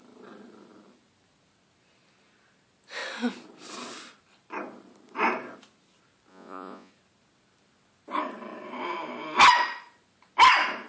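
Dachshund puppy growling and barking at its own reflection in a mirror. A faint low growl at first, then a few short barks, then a longer growl that breaks into three sharp, loud barks near the end.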